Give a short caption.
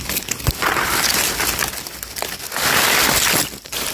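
Dry fallen leaves crackling and rustling as leaf litter is handled and pushed aside, in many short crackles.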